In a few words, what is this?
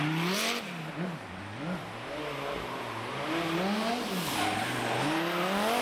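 drift car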